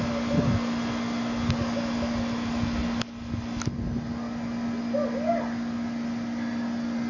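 Steady, loud hum of an outdoor air-conditioner condenser unit running.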